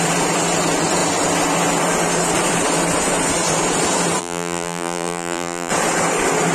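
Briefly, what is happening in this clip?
Electric corn thresher running, its motor and threshing drum making a loud steady noise, with shelled maize kernels spraying out of the outlet.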